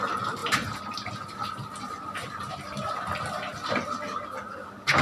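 Water poured from a plastic bottle, splashing faintly onto a brick floor, with a few soft knocks.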